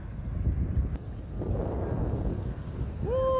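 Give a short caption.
Ocean surf washing and breaking in the shallows, with wind buffeting the microphone.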